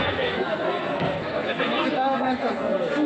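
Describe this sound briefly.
Echoing gym ambience of a basketball game.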